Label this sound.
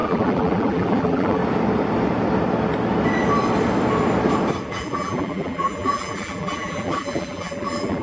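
diesel locomotive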